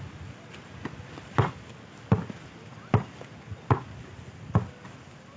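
A basketball being dribbled: six sharp, even bounces a little under a second apart, from a little under one and a half seconds in.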